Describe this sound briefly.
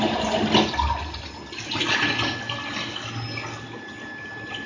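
Quench water spraying onto a small steel shaft on an induction hardening machine.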